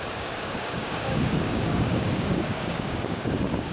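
Steady rush of surf breaking on a rocky shore, with wind buffeting the microphone; the wind rumble grows heavier about a second in.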